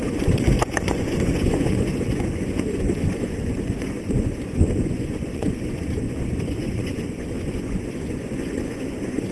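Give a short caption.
Heavy wind buffeting on the microphone: a dense, loud low rumble, broken by frequent sharp knocks and rattles.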